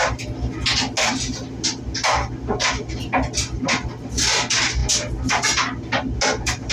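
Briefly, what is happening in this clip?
Clothes dryer running: a steady low hum of the motor and drum.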